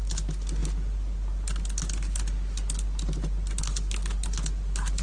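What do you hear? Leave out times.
Typing on a laptop keyboard.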